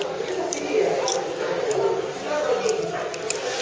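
Soft background voices and room sound with a few small clicks, as a steel dental elevator levers a root tip out of the jaw.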